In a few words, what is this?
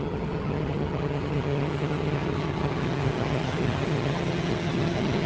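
subway train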